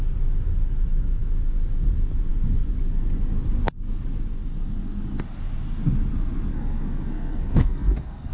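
Steady low rumble around the team car, with two sharp knocks, one about halfway through and one near the end, as a road bike is lifted and clamped onto the car's roof rack.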